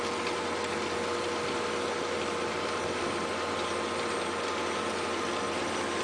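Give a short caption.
Massey Ferguson 8480 tractor's six-cylinder diesel running steadily under load while driving a Lemken Solitair 9 power harrow and seed drill through the soil, a constant mechanical whine and clatter of gear-driven machinery over the engine.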